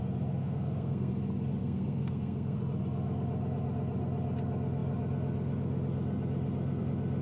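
Turbocharged 4.8-litre LS V8 idling steadily, heard from inside the car's cabin, with two faint clicks partway through.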